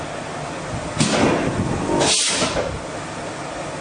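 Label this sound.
power press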